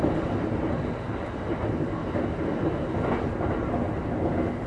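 Electric commuter train running along the track, heard from the driver's cab: a steady rumble of wheels on rail with a few faint knocks.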